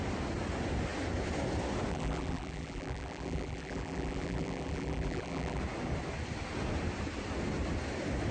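Sea surf washing onto a rocky shore, rising and easing with the waves, with wind rumbling on the microphone.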